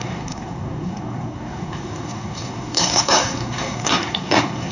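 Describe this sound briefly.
Crisp, crunchy chewing of kimchi in a series of short bites.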